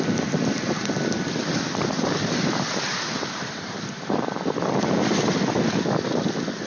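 Strong gusting wind buffeting the microphone, with choppy lake water splashing beneath it. The wind eases briefly about three and a half seconds in, then picks up again.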